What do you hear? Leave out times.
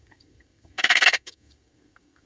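Short metal scrapes and clicks on a vacuum cleaner motor's metal housing as its locking tabs are bent closed by hand.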